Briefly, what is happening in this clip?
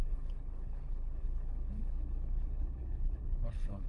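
A car driving slowly over a concrete parking-garage floor: a steady low rumble of engine and tyres.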